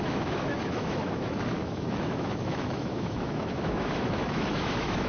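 Storm wind and heavy driving rain, a steady rushing noise, with gusts buffeting the phone's microphone as a low rumble that grows near the end.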